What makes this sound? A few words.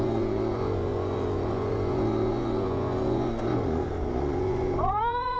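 motorcycle engine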